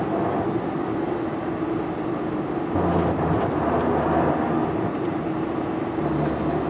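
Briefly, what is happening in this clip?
Cabin noise of a Boeing 747-400 taxiing with its GE engines at low thrust: a steady hum with a constant tone and cabin air rush, swelling louder a few times.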